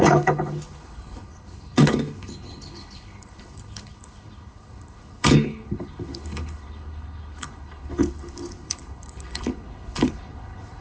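Kitchen knife knocking on a wooden cutting board as raw beef liver is sliced, then wet liver slices set down on a stainless steel tray: a handful of separate knocks and soft slaps, the loudest about half a second in.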